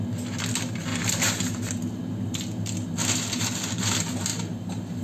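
A kitchen knife cutting strips of puff pastry on baking paper, and the strips being set down on a paper-lined baking tray: scattered short scrapes and rustles of the paper.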